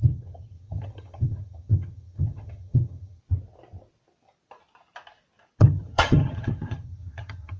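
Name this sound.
knocking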